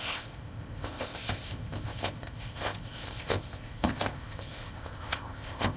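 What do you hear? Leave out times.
A cloth rubbing and scrubbing against the plastic and metal parts inside an open laser printer's paper path around the pickup roller. Scattered light clicks and knocks come from parts being bumped, over a steady low hum.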